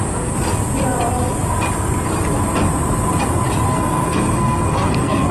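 Human-powered pedal rail cart rolling along a narrow-gauge track: a steady rumble of wheels on rail with a sharp click about once a second, and a faint steady whine.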